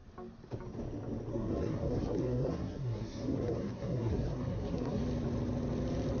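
Jet ski engine going from idle to throttle about half a second in, then running under way with its pitch rising and falling, along with the wash of water past the hull.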